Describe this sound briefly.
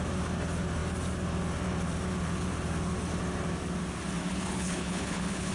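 RNLI lifeboat launch tractor's engine running as it moves the lifeboat and its trailer, under a steady hiss.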